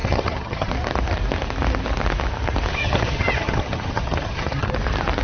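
Steady autumn rain falling, with many close individual raindrops tapping.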